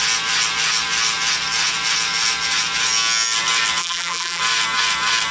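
A steady electric buzz made of several held tones, with a faint regular pulsing in the hiss above it.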